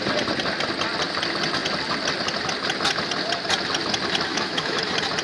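Vintage Lister stationary engine running steadily and belt-driving a small water pump, with a rapid, regular clicking beat.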